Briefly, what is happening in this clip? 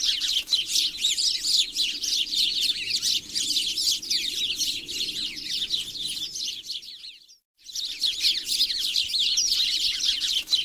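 A dense chorus of many small birds chirping and twittering, with a faint low background hum beneath.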